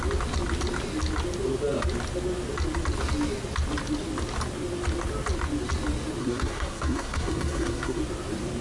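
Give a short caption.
Computer keyboard keys tapped repeatedly at an irregular pace, faint.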